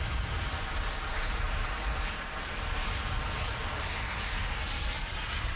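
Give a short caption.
Turbine engine of a radio-controlled model jet running as the jet rolls down the runway.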